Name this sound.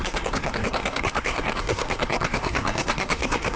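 cocktail shaker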